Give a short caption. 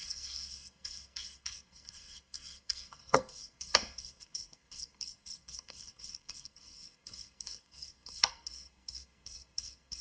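A stiff, large round paintbrush scrubbing and sweeping flakes of gold gilded leafing across a glued cardstock panel, in quick, repeated, rasping strokes.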